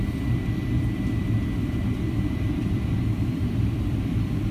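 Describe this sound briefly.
Steady low rumble of engine and airflow noise inside an airliner's cabin as it descends on approach to land.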